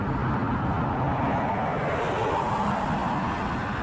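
Twin-engine jet airliner on final approach with its landing gear down: loud, steady jet engine noise, a rushing sound that grows slightly brighter a couple of seconds in.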